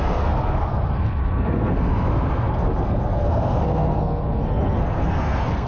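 Steady wind rumble on a bike-mounted camera's microphone in a strong crosswind, mixed with the road noise of vehicles passing at highway speed.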